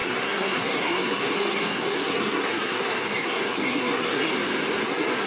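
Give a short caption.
Handheld hair dryer running steadily, a continuous rush of air with a faint high motor whine, drying wet hair.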